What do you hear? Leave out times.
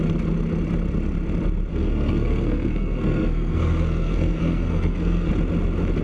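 Briggs & Stratton LO206 single-cylinder four-stroke kart engine running hard, heard from on board the kart, with rushing wind noise.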